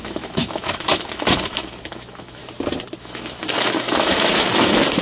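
Handling noise in a small room: a few sharp clicks about a second and one and a half seconds in, then rustling over the last couple of seconds.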